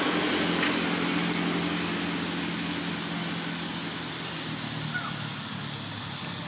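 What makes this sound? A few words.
vehicle engine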